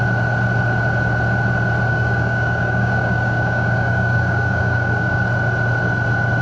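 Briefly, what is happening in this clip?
Tupolev Tu-134B-3 airliner's rear-mounted Soloviev D-30 turbofans running at low power while taxiing, heard inside the cabin. It is a steady, unbroken whine with a constant high tone over a low hum.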